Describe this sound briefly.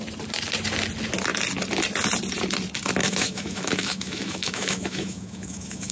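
Fresh white gym chalk blocks crushed and crumbled in the hands over a bed of chalk powder: dense, irregular crunching and crackling, with sharper snaps as pieces break apart.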